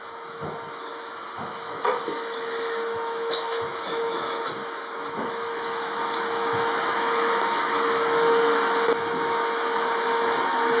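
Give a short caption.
Vacuum cleaner running.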